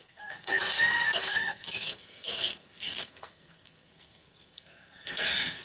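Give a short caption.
Fingers mixing and scooping rice on a steel plate, in clusters of sharp clicks and scrapes against the metal, with hens clucking briefly now and then.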